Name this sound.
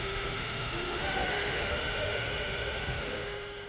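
vacuum cleaner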